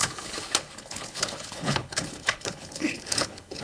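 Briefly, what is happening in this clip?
Hands rummaging through cables and plugs in a wooden TV cabinet: irregular knocks, clicks and rattles.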